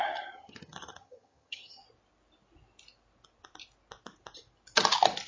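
Scattered light clicks and taps of a screwdriver and small tools being picked up and handled, then a louder rustling clatter about four and a half seconds in.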